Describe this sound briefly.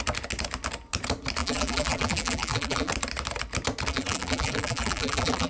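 Mechanical keyboard with SKCM Orange Alps switches, DSA Granite keycaps, a metal Alps plate and an acrylic sandwich case, typed on in a fast run of clacking keystrokes.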